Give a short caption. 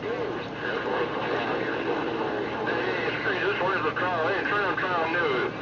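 Galaxy CB radio receiving several distorted, overlapping voice transmissions through its speaker, garbled and warbling over a steady hum, after a click as the channel opens. The signal is rough, as in a crowded skip channel, with stations talking over one another so that no words come through clearly.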